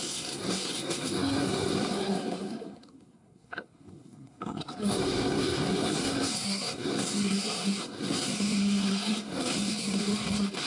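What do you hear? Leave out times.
Lathe gouge cutting a small spinning wood workpiece: a continuous scraping hiss of shavings coming off over a low machine hum.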